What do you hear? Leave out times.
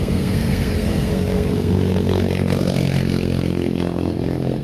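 Motorcycles and cars of a convoy driving past with their engines running.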